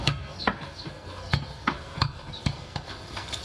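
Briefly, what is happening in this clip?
A butcher's knife chopping and cutting goat meat on a wooden log block.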